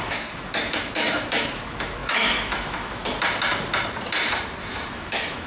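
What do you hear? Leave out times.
Metal tools being worked on a scooter.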